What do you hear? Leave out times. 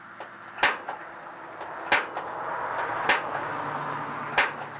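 Center punch marking the steel floor of a pickup bed through a hitch rail's bolt hole.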